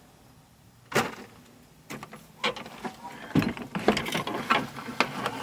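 Uneven mechanical clicks and knocks: a sharp knock about half a second in, then clicks and rattles that grow busier, with a low thump around the middle.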